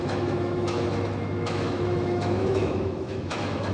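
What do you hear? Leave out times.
Steel coil being handled with an overhead crane.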